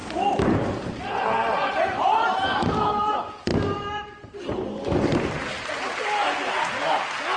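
Thuds of wrestlers' bodies hitting the canvas ring mat, a few sharp impacts spread through the moment, with the referee's hand slapping the mat during a pin count. Shouting voices from the crowd and wrestlers run throughout.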